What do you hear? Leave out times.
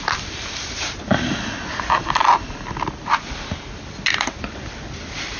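VersaColor ink pad being dabbed by hand around the edges of a clear stamp: an irregular series of faint short scuffs and taps.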